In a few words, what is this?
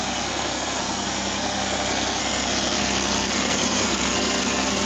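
air compressor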